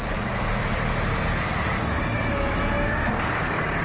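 Steady street traffic noise with a truck engine running: a utility bucket truck working with its boom raised.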